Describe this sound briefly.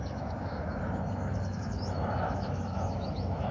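Waterfowl calling repeatedly.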